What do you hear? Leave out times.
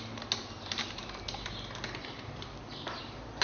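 A socket ratchet clicking in several short bursts as bolts on an engine's upper oil pan section are run in and tightened.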